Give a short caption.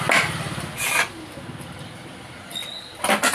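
Metal parts of a submersible water pump knocking and clinking as they are handled.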